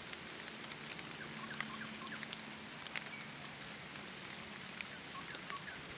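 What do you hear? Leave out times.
Outdoor ambience: a steady high-pitched drone.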